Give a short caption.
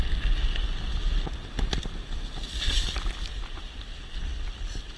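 Wind buffeting a GoPro's microphone as a mountain bike rolls down a dirt and gravel trail, with the low rumble of the tyres and scattered sharp knocks and rattles of the bike over bumps.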